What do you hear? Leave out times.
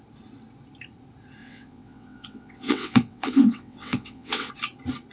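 Close-miked chewing and wet mouth sounds of someone eating steamed pomfret and rice by hand: many short clicks and lip smacks.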